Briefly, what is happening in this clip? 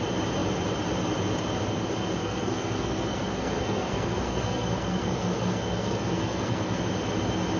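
A large diesel generator engine running steadily, a loud constant mechanical din with a steady high-pitched whine over it.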